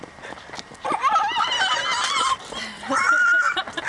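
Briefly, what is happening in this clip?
A toddler's high-pitched squeals and shrieks, several in a row.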